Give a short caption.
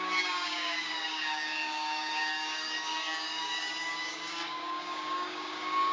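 Cutech 6-inch benchtop jointer with a carbide-insert cutterhead running with a steady motor whine.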